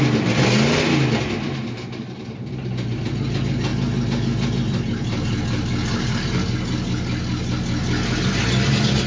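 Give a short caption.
Old truck's engine running and being revved while it is put through the gears, checked for a knock that the owners fear is a broken connecting rod.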